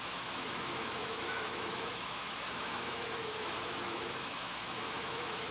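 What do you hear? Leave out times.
Vertical milling machine running with its cutter milling the groove of a metal traverse shaft, fed by hand because the automatic feed is broken. A steady mechanical drone.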